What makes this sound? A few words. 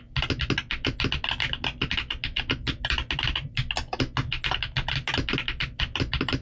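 mechanical keyboard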